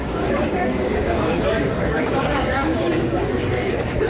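Indistinct chatter of voices in a large indoor space, over a steady low rumble.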